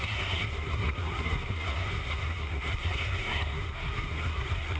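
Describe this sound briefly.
Motorcycle cruising at a steady highway speed. Heavy, steady wind rumble on the microphone covers the engine running underneath.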